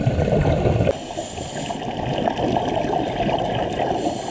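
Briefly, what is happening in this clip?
Scuba regulator breathing heard underwater.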